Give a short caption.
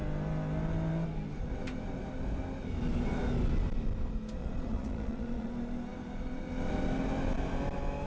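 Rally car's engine heard from inside the cabin at full stage pace, revving hard. Its pitch climbs and drops again and again as the driver shifts gears and lifts and brakes for corners.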